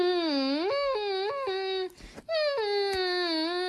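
A high, wordless voice wailing in long drawn-out notes whose pitch slides up and down; it breaks off about two seconds in and starts a new long note half a second later.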